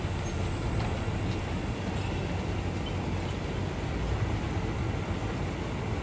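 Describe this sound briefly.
Wirtgen cold milling machine running steadily, a heavy diesel drone, while its conveyor pours broken-up material into a dump truck's bed with a scattered rattle of falling pieces.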